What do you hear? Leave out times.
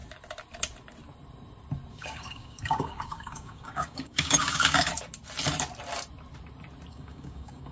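A clear drink poured from a plastic bottle into a tall glass over ice.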